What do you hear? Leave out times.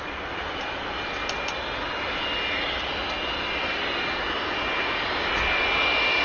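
Jet airliner engines: a steady rushing noise with a high whine.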